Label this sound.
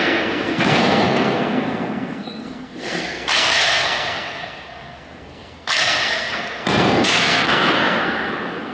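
marching boots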